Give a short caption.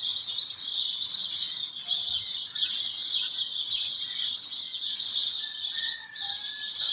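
Steady, high-pitched outdoor chorus of chirping birds.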